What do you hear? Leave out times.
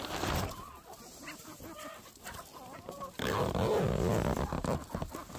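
A flock of chickens clucking, with many short calls.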